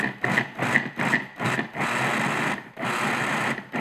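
Food processor pulsing, its blade cutting cold butter into flour for pie pastry: a string of quick short pulses, then two longer runs of about a second each.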